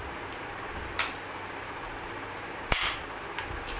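Plastic toy train track pieces being handled and fitted together: a short click about a second in, then a louder sharp snap about three seconds in.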